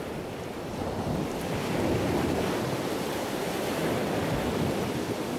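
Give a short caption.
Sea surf breaking on a shore.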